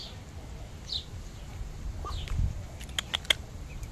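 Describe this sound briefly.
Muscovy ducklings peeping now and then: short, high, downward-sliding peeps.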